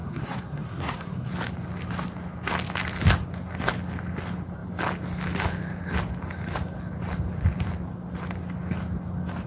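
Footsteps walking on dirt at a steady pace of about two steps a second, with a faint steady low hum underneath.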